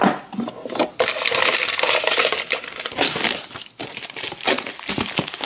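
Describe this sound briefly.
Plastic stick sachets and their wrapping crinkling and rustling as they are handled and stood up in a clear acrylic box, with a few sharp clicks among them.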